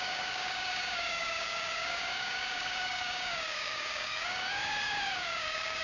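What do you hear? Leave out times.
Brushless motors and propellers of an Armattan Gecko 3-inch FPV quadcopter whining in flight. The pitch rises and falls several times as the throttle changes.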